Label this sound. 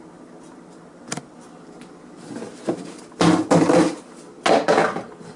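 handling noise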